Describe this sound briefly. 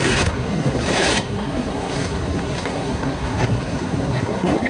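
Motorboat running under way: a steady low rumble with wind noise.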